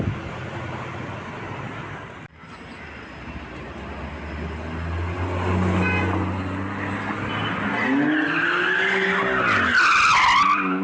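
Sports cars driving past close by one after another, engines running and revving. About eight seconds in one engine revs up in a rising pitch, building to the loudest moment about ten seconds in, as a BMW M2 passes.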